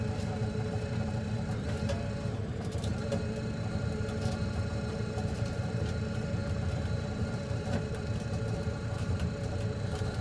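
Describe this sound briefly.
A fishing trawler's diesel engine running steadily under way, a constant drone with a steady hum of tones over a low rumble.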